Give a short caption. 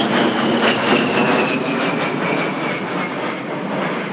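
A-10 Warthog's twin TF34 turbofan engines whining as the jet flies past.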